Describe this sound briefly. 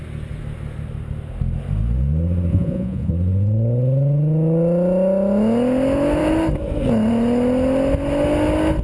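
2004 VW R32's 3.2-litre VR6 engine heard through a BlueFlame non-resonated cat-back exhaust.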